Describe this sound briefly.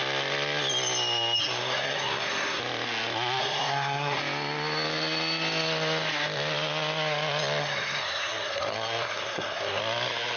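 Gas trimmer fitted with a heavy saw blade, its engine revving up and down over and over as the blade cuts into privet and wisteria brush.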